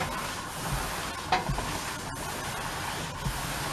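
Iron sliding over a cotton handkerchief on an ironing board: a faint steady hiss of the soleplate rubbing the fabric, with a few soft knocks.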